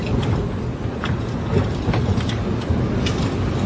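Car driving on a snow-covered road, heard from inside the vehicle: a steady low rumble of engine and tyres, with a few scattered sharp ticks.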